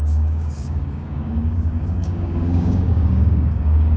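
Steady low background hum, with faint rustling and light knocks from the plastic camera being handled and turned over in the hands.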